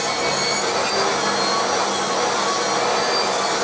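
Table saw running steadily while ripping a pine bed slat lengthwise into thin strips, the motor's even whine over a constant hiss of cutting.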